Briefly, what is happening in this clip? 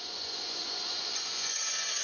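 Electric sliding-table wet tile saw running, its diamond blade grinding through a tile in three passes.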